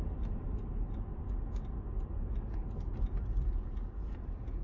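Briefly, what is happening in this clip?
Road noise inside a moving car's cabin.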